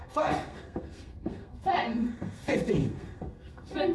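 Speech: a man and a woman counting aloud and laughing as they play catch while hopping on one leg, with light shuffling footfalls on the carpet.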